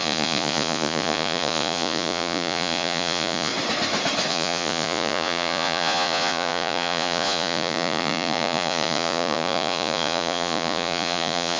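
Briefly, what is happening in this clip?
Freight train of empty TTX flatcars rolling past close by: a loud, steady noise of steel wheels on the rails, with clickety-clack over the rail joints.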